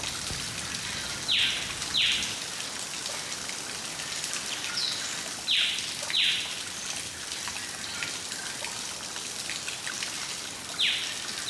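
A bird calling three times, each call a pair of quick falling notes, over a faint steady hiss of background ambience.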